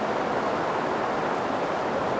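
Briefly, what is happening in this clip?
Steady, faint ambient noise: an even hiss with no distinct events.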